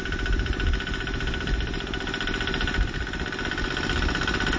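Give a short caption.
Kubota ZT155 walking tractors' single-cylinder diesel engines chugging steadily as they pull loaded rice trailers past.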